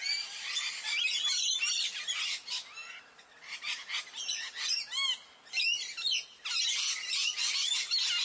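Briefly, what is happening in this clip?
A large flock of red-and-green macaws calling, many squawks overlapping into a continuous din.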